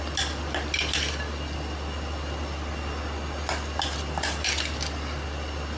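Metal spoon clinking and scraping against a glass bowl while scooping out chopped salsa: a handful of sharp clinks about half a second in, and another handful about three and a half seconds in.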